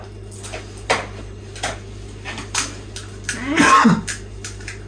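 A few light, sharp cracks of crisp puris being broken open by hand, spaced about a second apart, and about four seconds in a person briefly clearing their throat, the loudest sound.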